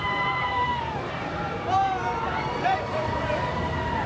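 Riders on a spinning amusement ride yelling and screaming: long held screams, then short shouts about two and three seconds in, over a steady low rumble from the running ride.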